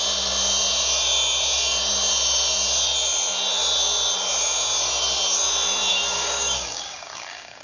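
Cordless car polisher running with an orange foam pad pressed on painted door panel: a steady motor hum under the hiss of the pad rubbing polish into the paint to cut out bird-dropping etching. About six and a half seconds in it is switched off and spins down, followed by a few light knocks.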